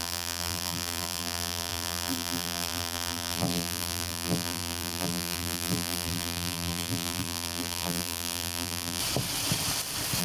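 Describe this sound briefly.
Sliced onions, spices and spice paste sizzling in hot oil in a cast-iron karai, with a spatula stirring and scraping through them.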